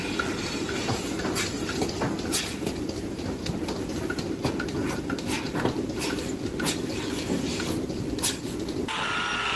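Milking parlour machinery running, a steady mechanical din with irregular clicks and metal clanks as milking clusters are handled and put on cows. Near the end the sound changes abruptly to a steadier hiss with a slowly falling whine.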